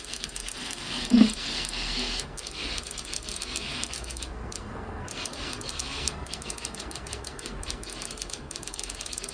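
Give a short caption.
BMW E46 (M54) fuel injector on a bench rail clicking rapidly as its solenoid is pulsed, spraying cleaning fluid into a cup.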